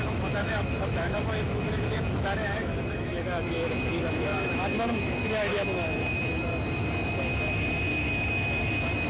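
Steady, loud low rumble of a locomotive standing and running, with a thin high whine that grows stronger about five and a half seconds in, under people talking.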